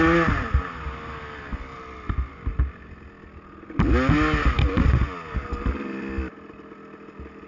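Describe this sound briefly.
Small dirt bike engine revving up and falling off again and again as it rides a rough dirt track.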